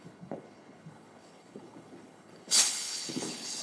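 A ground firework fountain ("Lantern") catching from its fuse about two and a half seconds in, then spraying sparks with a steady loud hiss.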